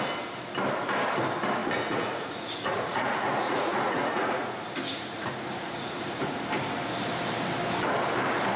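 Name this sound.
metal tapping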